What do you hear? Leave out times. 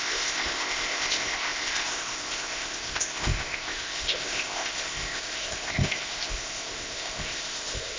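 Hot oil sizzling faintly around pirozhki frying in a pan, with a few light knocks of a spatula against the pan as they are turned.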